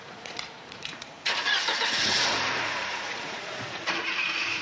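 Mercedes-Benz W124 taxi's engine starting about one and a half seconds in and then running steadily. A few light taps come before it, and a sharp click about four seconds in.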